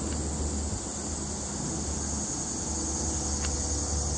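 Steady high-pitched insect chorus, with a low steady hum underneath.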